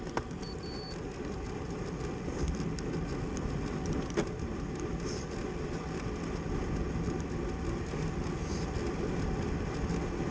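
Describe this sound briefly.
Steady wind rush and road noise on the microphone of a camera riding in a bicycle criterium at race speed.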